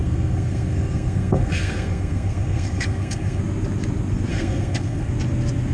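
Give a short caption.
Cast-iron kettlebell set down on a concrete patio.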